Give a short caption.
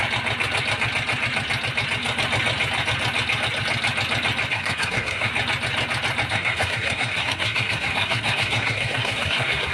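Engine of a river trawler running steadily under way, with a fast, even beat.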